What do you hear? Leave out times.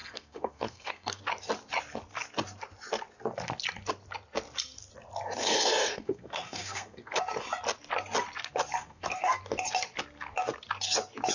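Close-miked chewing and mouth sounds of someone eating a rice dish, with a wooden spoon scraping and tapping a brass bowl. Many short clicks throughout.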